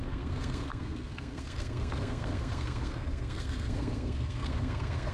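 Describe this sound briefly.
A bicycle riding along a dirt trail, heard from the rider's camera: a steady low wind rumble on the microphone with tyre noise over the ground. Occasional clicks and rattles come from the bike.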